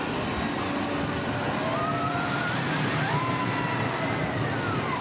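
Loud, steady amusement-park din of ride machinery and crowd, with a few rising and falling voice-like calls in the middle.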